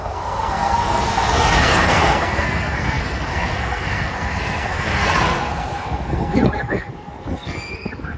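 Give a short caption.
Amtrak Acela high-speed trainset passing through the station.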